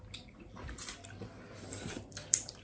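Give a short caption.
Eating sounds: soft chewing and the picking and pulling apart of boiled crab shell by hand.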